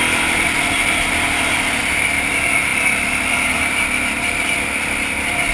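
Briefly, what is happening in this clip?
ATV engine running under way.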